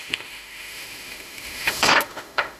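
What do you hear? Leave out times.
Handling noises from a smartphone and its packaging: several small clicks and taps.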